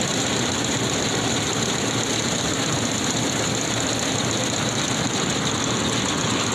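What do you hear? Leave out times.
Combine harvester running steadily while it cuts rice, a constant dense engine and machinery noise with a steady high hiss over it.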